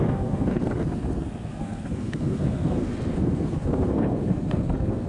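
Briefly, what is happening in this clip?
Outboard motor of a Sea Fox 256 center-console boat running under throttle.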